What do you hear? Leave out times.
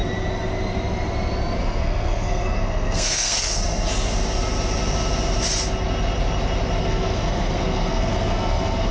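Class 66 diesel locomotive's EMD two-stroke engine pulling a train away from a standstill, its pitch rising as it gathers speed.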